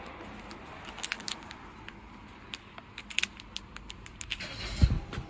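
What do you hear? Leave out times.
Clear plastic snack wrapper crinkling and crackling as it is handled and turned over in the hand.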